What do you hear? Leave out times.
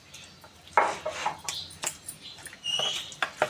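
Metal spoon stirring and scraping a thick semolina and curd batter in a plastic bowl.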